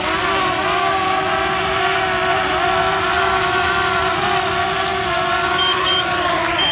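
DJI Spark's propellers whining steadily as the small drone hovers and lowers itself close by, the whine dropping away near the end as it sets down. Short high beeps of the low-battery warning sound twice near the end.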